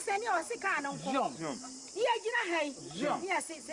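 Several people's voices talking and calling out, overlapping, over a steady high hiss of forest insects.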